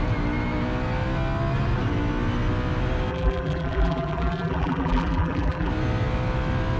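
Audi R8 LMS GT3's naturally aspirated V10 at full throttle, heard from inside the cockpit, pulling hard through the gears. Its pitch climbs and drops back at each quick upshift.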